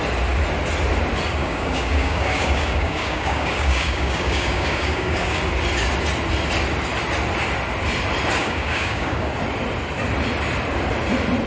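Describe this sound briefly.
Tokyo Metro Marunouchi Line subway train pulling out of the station and running past along the platform: a steady, loud rumble of wheels on rail with scattered clicks, echoing in the underground station.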